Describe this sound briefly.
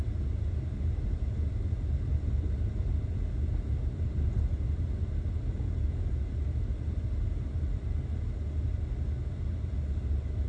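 Steady low rumble of a car driving on a gravel dirt road, heard from inside the car: tyre and road noise mixed with the engine.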